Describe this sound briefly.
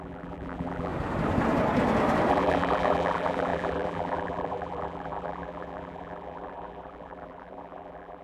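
LMS Black 5 steam locomotive, a two-cylinder 4-6-0, passing at speed.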